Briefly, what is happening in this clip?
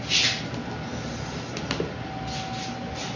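A few short rustling scuffs from someone moving about and handling things at a table, over a faint steady hum.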